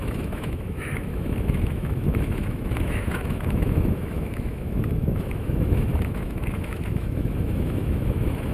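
Wind buffeting the microphone of a camera riding on a mountain bike going fast down a dirt and gravel singletrack, with the crunch of tyres on loose stones and short rattles of the bike over bumps. The rumble eases a little near the end.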